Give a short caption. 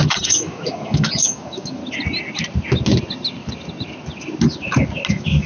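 Puppies playing on a tile floor: claws clicking and scrabbling, with scattered knocks.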